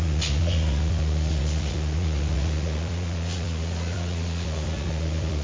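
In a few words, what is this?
hum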